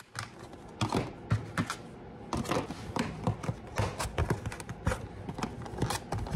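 Red plastic lids being pressed and snapped onto plastic food-storage tubs, giving an irregular run of sharp plastic clicks and knocks.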